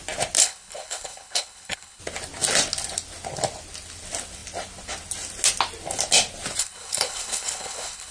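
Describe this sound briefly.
Scissors snipping and cutting through the packing tape and wrapping of a small parcel: an irregular run of sharp clicks and short crinkling rustles.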